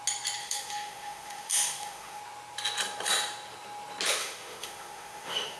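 Metal clicks and clinks of a hand hex driver turning cap screws down through a steel mounting plate into T-nuts, coming in irregular small groups, the sharpest click about one and a half seconds in.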